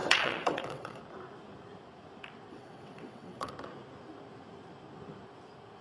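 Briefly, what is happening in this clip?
Pool cue tip striking the cue ball.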